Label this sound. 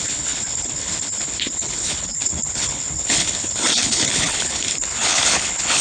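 rustling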